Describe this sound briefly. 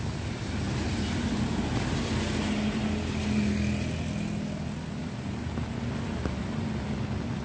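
Small motorcycle engines of passing tricycles (motorcycles with sidecars) running over a steady hiss of heavy rain on a wet street.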